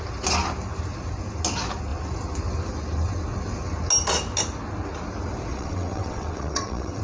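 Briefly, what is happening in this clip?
Metal spatula scraping and knocking against a wok while snow peas and mushrooms are stir-fried.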